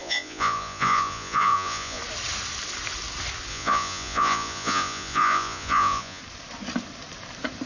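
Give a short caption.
Food frying in hot oil in a wide iron pan.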